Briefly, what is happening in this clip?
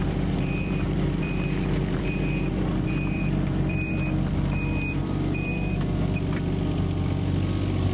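Wacker Neuson ET24 mini excavator's diesel engine running steadily while the machine tracks.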